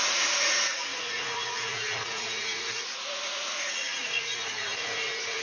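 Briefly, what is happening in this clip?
Scattered light clicks and knocks.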